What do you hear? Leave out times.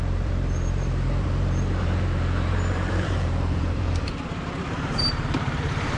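A motor vehicle running with a heavy, steady low rumble.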